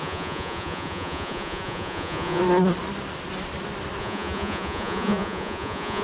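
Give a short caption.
Honeybees buzzing steadily around a beehive.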